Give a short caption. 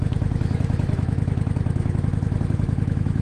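Cruiser motorcycle's engine idling steadily while the bike stands still.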